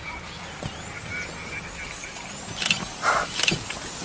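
African wild dogs giving faint, high-pitched twittering calls, with several short calls clustered near the end.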